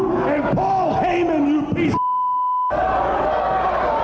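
A man yelling into a handheld microphone, with a crowd behind him. About halfway through, a steady high-pitched censor bleep replaces all other sound for under a second, blanking out a word.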